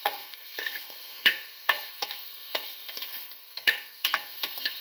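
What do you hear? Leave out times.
Beef pieces sizzling in a pan of hot ghee and spiced onion-tomato mixture while a spoon stirs them, knocking and scraping against the pan.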